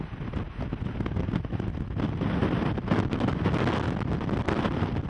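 Strong wind from a nearby wedge tornado buffeting the microphone: a gusty rush of noise that grows louder about two seconds in.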